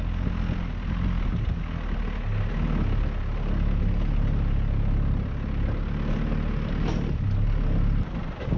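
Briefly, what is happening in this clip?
A four-wheel drive's engine running steadily as it drives along a rough dirt track.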